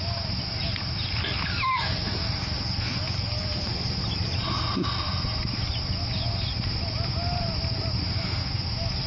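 A short animal cry about one and a half seconds in and a single dull thump about four and a half seconds in, over a steady hiss with faint repeated chirps.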